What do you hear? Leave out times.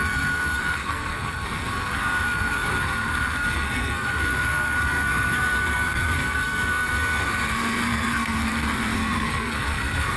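ATV (quad bike) engine running under way, a steady engine sound heard from the rider's seat.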